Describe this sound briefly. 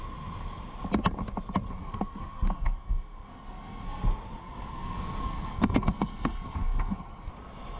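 Electric go-kart's motor whining on track, the whine rising in pitch several times as the kart accelerates and holding steady at speed, over a low rumble.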